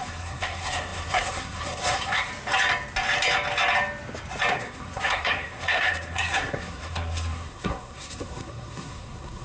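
Irregular metallic clinks, knocks and scrapes from an oxygen sensor being fitted back by hand into the exhaust pipe of an aftermarket catalytic converter.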